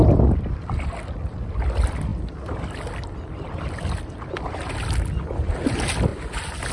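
Wind buffeting the microphone in a low rumble, strongest right at the start, with seawater sloshing now and then.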